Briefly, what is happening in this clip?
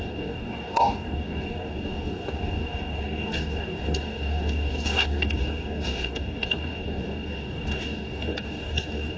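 Paper prints in clear plastic sleeves being handled.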